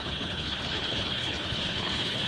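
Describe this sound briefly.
Freight train of tank cars rolling past.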